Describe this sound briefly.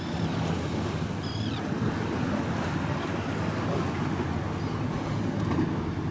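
Center console motorboat engines humming out on the inlet.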